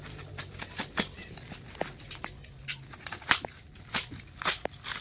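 A utility knife slitting packing tape and the plastic wrapping of a parcel, with crinkling plastic: a series of short, sharp scrapes at irregular intervals.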